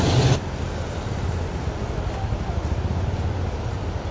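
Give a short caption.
Field recordings spliced together, changing abruptly at each cut.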